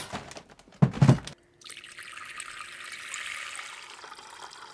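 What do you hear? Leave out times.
Kitchen prep sounds: clatter and knocks.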